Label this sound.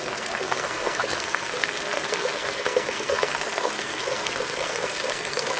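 running water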